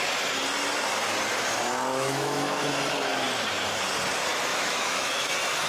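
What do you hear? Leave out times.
Inside a car cabin with a steady fan hum.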